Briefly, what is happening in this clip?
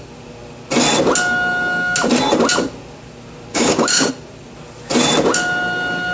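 Apple ImageWriter II dot-matrix printer printing a graphic. The print head makes repeated passes, each a loud buzz with a steady whine that starts with a sharp click.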